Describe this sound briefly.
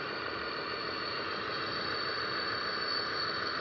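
Electric motor and hydraulic pump of a remote-control model wheel loader running under load as it carries a boulder: a steady whine with hiss and a thin high tone, and no diesel rumble.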